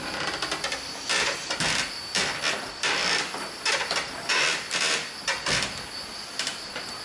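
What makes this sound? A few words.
door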